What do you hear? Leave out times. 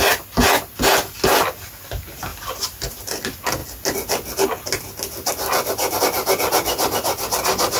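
Hand sanding bar rubbed back and forth along the edge of a Depron foam sheet, bevelling it to 45 degrees.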